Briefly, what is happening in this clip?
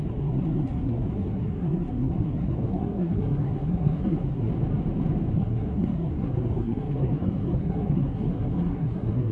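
Steady cabin noise of a Boeing 777-300ER in flight: an even, low drone of engine and airflow noise that does not change.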